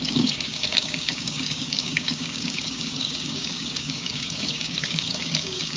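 Hot water running steadily from a kitchen faucet, splashing over a metal thermal regulator and spring into a stainless steel sink.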